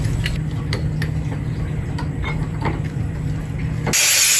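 Low steady hum with faint light metallic clicks of aluminium parts being handled at a mill vise. About three and a half seconds in, a loud steady hiss cuts in abruptly.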